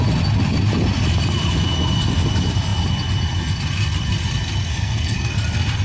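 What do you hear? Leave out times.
Coupled pair of Siemens Avanto tram-trains running past on the rails: a steady low rumble with a faint high electric whine, slowly fading as the train moves away.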